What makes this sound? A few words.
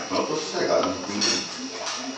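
dishes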